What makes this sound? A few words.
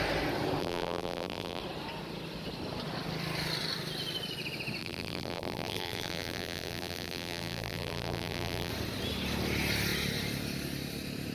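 locomotive horn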